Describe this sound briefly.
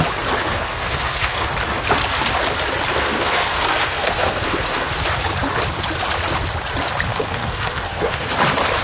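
Small wind-driven waves lapping and splashing against a lakeshore, a continuous wash with frequent small splashes, with wind rumbling on the microphone.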